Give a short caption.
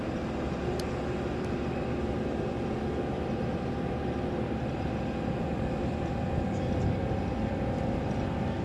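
Jet engine noise on an airfield flight line: a steady turbine whine of several held tones over a broad rushing noise.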